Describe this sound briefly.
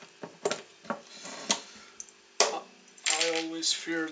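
Steel strings being taken off an Aria acoustic guitar: the bridge pins are pried out with pliers, giving repeated clicks, knocks and metallic rattles from the slack strings.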